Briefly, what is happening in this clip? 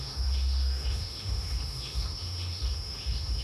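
Puppies play-growling while they tussle.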